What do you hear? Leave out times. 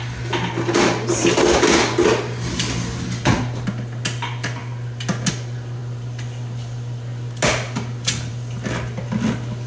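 Clinks and knocks of an opened metal can of whole kernel corn handled at a kitchen sink.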